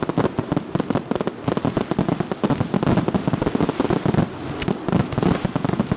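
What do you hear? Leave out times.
Fireworks going off in a dense barrage: rapid bangs overlapping one another without a break.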